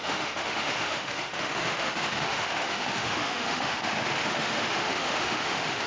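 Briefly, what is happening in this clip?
A string of firecrackers going off in a long, dense, continuous crackle of rapid bangs.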